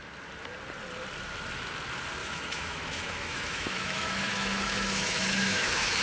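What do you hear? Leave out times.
Rain hissing steadily on wet pavement and parked cars.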